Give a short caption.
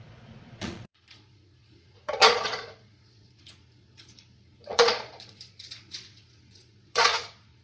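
Ice cubes clinking against a glass jar.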